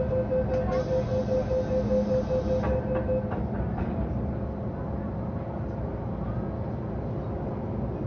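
Door-closing warning on an MTR M-Train: rapid, evenly spaced beeping for about three and a half seconds, with a hiss partway through. The doors then shut with a knock, leaving the steady hum of the train cabin.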